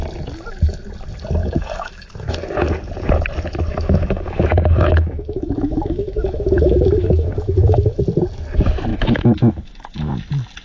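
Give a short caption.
Muffled water sloshing and gurgling with irregular knocks and rubs, heard through a submerged camera as the spearfisher moves and handles gear in the water.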